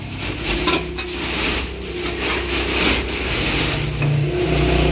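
Plastic bag rustling and crinkling as it is handled, mixed with a metal ladle scraping and clinking against a pan and small metal bowls while stew is served.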